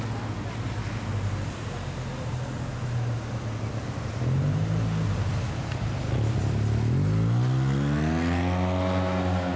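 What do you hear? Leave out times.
Street traffic engines: a steady low engine drone.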